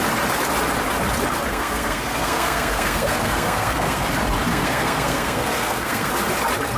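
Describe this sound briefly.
Ocean surf.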